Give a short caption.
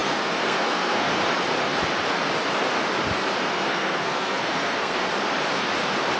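Steady rushing roar of a rough, storm-driven sea breaking on a rocky shore, with strong wind, unchanging throughout.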